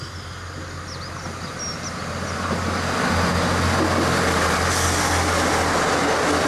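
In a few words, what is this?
diesel train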